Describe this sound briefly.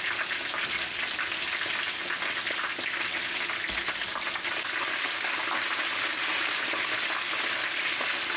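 Crumbed fish fillets deep-frying in hot oil.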